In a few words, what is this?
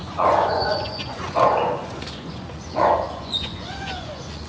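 dog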